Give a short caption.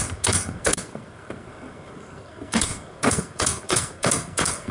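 Hammer knocking pine boards into a cabinet frame.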